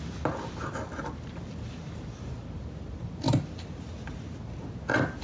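Scissors snipping notches into a fabric seam allowance: a few short, sharp snips spaced a second or more apart, mostly in the second half.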